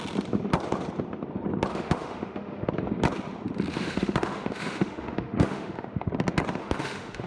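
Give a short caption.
Many fireworks going off at once: a dense, unbroken barrage of bangs and crackles overlapping one another, each bang trailing off in an echo.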